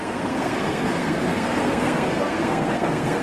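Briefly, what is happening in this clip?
Yokohama Municipal Subway 3000A train heard from inside the car, running at speed through the tunnel: a steady rumble of wheels on rail with scattered clicks and a thin whine from its Mitsubishi GTO-VVVF traction inverter.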